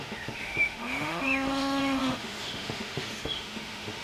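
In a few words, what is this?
cow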